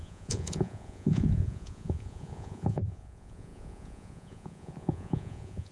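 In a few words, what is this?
waves on kayak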